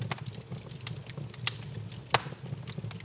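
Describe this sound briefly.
Wood fire crackling in an open fireplace: irregular sharp pops and snaps over a steady low rumble.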